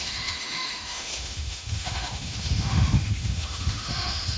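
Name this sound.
goat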